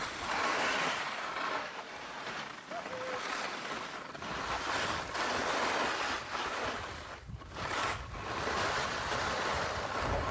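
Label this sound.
skis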